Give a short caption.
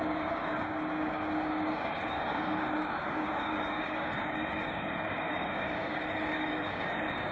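McDonnell Douglas MD-11 airliner's three jet engines running at taxi power: a steady rush of jet noise with a held high whine and a lower hum that comes and goes.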